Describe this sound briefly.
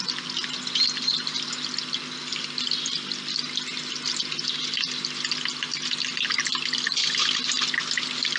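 Water from a small stone cascade trickling and dripping into a basin: a faint, steady patter of many small drips.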